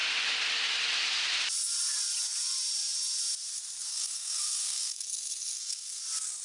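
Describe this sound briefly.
Stick (arc) welding on steel trailer axle tubes with 7024 electrodes.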